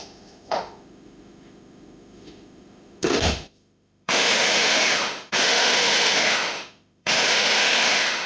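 A hand blender's 1000 W motor unit clatters as it is seated onto its plastic chopper bowl lid, then runs in three short pulses of about a second and a half each, chopping biscuit crumbs with melted butter.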